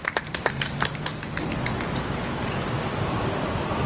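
Scattered hand clapping from a small audience that dies away about one and a half seconds in. It gives way to a steady low rumble of a passing road vehicle.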